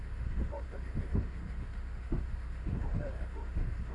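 37 hp Bladt marine diesel engine running steadily, a constant low drone.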